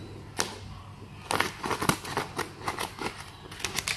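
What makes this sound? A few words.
plastic pouch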